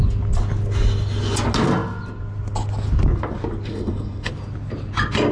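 Massey Ferguson 35 tractor's sheet-metal top hood lid swung shut with one loud metal clank about one and a half seconds in. Small clicks follow near the end as the repaired Dzus-type quarter-turn fastener is pressed in to latch the lid.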